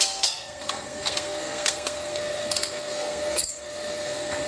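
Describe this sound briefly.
Pillar drill running with a steady hum while it bores bolt holes in the flange of a cast-iron truck brake drum, with frequent sharp metal clinks and knocks from the steel drilling jig plate and tools being handled.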